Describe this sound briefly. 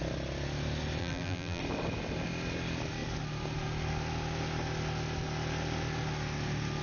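Quad bike engine running steadily under way, its pitch shifting up and down a little now and then.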